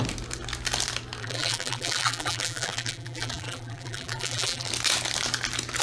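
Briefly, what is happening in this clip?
Foil wrapper of a trading-card pack crinkling and tearing as it is opened by hand, in irregular crackling bursts.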